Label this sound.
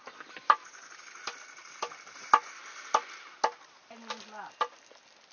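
frying pan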